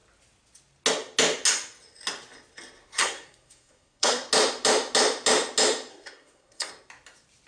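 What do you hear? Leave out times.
A hammer striking a steel punch to drive the upper steering head bearing race out of a Kawasaki Vulcan's steering head tube, metal ringing on metal. Light scattered taps come first.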